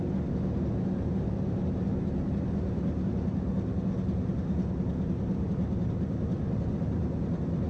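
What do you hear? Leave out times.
John Deere 2056 combine harvester running steadily at working speed while unloading, a constant low engine and machinery drone with even rushing noise.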